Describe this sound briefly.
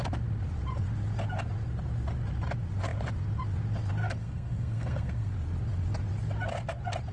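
Backhoe engine running steadily under load while it digs, with irregular sharp knocks and clanks from the bucket and arm working the dirt.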